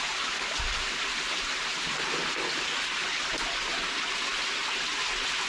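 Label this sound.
water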